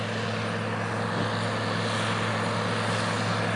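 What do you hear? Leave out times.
John Deere 9520 tractor's six-cylinder diesel engine running steadily under heavy pulling load with a Brillion Puli-Mulcher.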